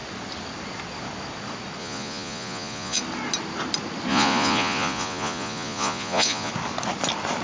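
Ridden horse coming closer across a sand arena. It is faint at first, then from about three seconds in irregular hoof strikes and the clink of tack grow louder and more frequent, with a short rushing noise near the middle.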